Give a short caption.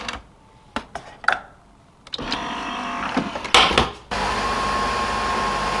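A capsule coffee machine being loaded, with rustles and clicks and a sharp snap as its lid is shut.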